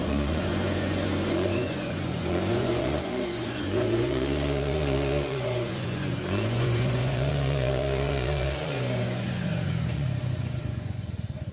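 Suzuki Nex scooter's single-cylinder four-stroke engine revved up and let back down three times, then settling to idle. The CVT judder has gone after the roller housing and rollers were refitted, and the engine sounds much smoother.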